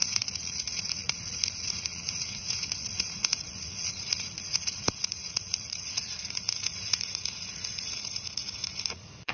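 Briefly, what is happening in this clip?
Stick (arc) welding on mild-steel checker plate, the electrode running a bead across a 6 mm gap: a steady crackling hiss with scattered sharp pops.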